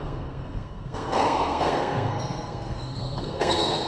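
Squash ball being struck and slamming into the walls during a rally, two hard hits about two and a half seconds apart, each echoing round the enclosed court. Between them, shoes squeak shrilly on the wooden floor.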